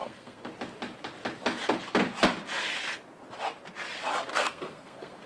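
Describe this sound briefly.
Hand tools at work.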